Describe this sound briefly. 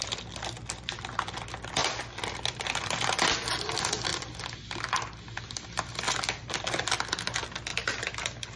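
Plastic-and-foil Oreo cookie package crinkling and crackling as it is peeled open by hand.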